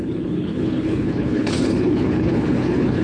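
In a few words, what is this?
rumble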